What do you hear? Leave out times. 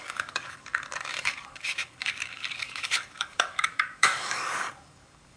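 A run of small scratchy clicks.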